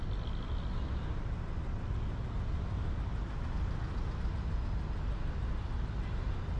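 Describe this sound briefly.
City street traffic: a steady rumble of car engines and tyres.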